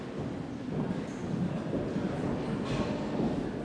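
Audience applauding in a large gymnasium, a dense, echoing clatter that grows louder about a second in.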